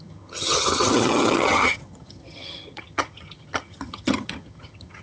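A person slurping up a mouthful of noodles from spicy soup: one long loud slurp starting about half a second in and lasting just over a second, followed by soft, wet chewing with small clicks.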